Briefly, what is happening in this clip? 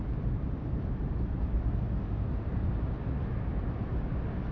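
Night city street ambience.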